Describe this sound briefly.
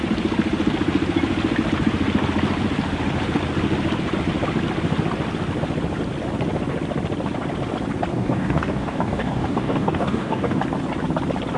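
Small sailing yacht's engine running steadily at low revs as the boat motors away, slowly growing fainter.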